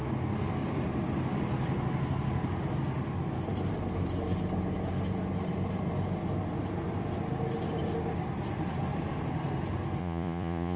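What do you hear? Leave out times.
Interior sound of a NABI 416.15 transit bus under way.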